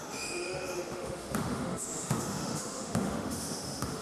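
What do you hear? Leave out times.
Sneakers squeaking on a hard court floor and a ball bouncing in a large hall, during a game, with scattered voices.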